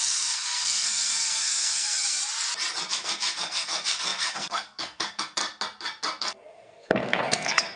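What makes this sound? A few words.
angle grinder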